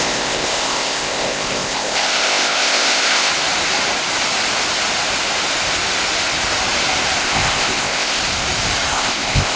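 Water gushing in jets from the outlets of Tsujun Bridge, a stone arch aqueduct bridge, during its water release: a steady rushing noise that grows louder about two seconds in.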